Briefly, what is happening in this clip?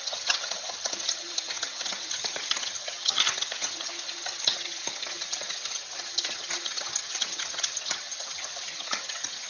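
Meatballs frying in hot oil in a frying pan: a steady sizzle with many small crackles and pops.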